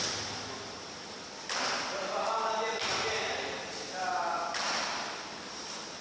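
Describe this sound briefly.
Feet landing hard in repeated box jumps.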